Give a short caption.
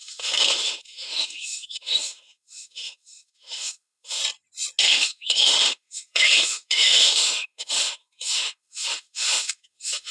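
Small steel trowel scraping wet cement grout in a metal pan and along a crack in a concrete floor. The scrapes are short and irregular with pauses between them.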